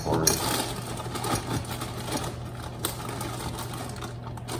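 Cardboard box and plastic bag of frozen breaded fish fillets being pulled open and handled: a steady crinkling crackle of packaging with a sharp knock at the start, over a low steady hum.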